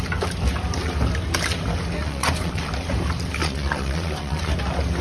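Hands mixing marinated chicken pieces in a large aluminium pot, with irregular wet squelches and slaps, over a steady low rumble.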